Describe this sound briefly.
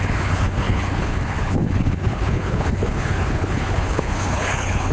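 Busy road traffic heard from a moving vehicle: a steady rush of engines, tyres and wind on the microphone.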